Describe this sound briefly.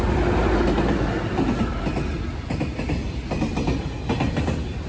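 A train approaching and passing on the tracks.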